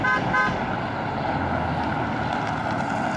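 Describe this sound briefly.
A 2005 Chevrolet Uplander minivan's V6 engine pulls the van up the street, its pitch rising and falling as it accelerates.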